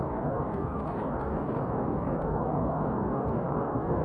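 Steady wind rush on the microphone of a camera on a moving bicycle, mixed with rolling rumble and a few faint clicks.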